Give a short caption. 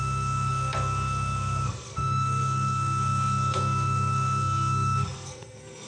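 Tormach PCNC 1100 CNC mill spindle power-tapping a hole in stainless steel with a thread-forming tap.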